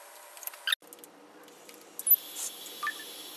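A few faint clicks and light clatter of drone hardware being handled on a desk, over low room tone. The sound drops out briefly about a third of the way in.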